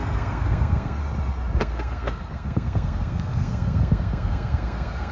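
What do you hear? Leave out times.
Off-road truck engine running at low speed while driving slowly through deep snow.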